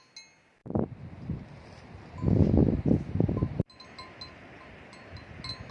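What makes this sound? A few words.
animal bell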